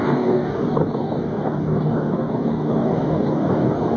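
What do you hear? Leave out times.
Airboat's engine and propeller running steadily at speed, with wind buffeting the microphone.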